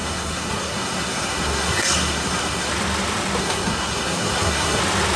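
A steel lid set down on a steel kadai with a single ringing clink about halfway through, over a steady low hum.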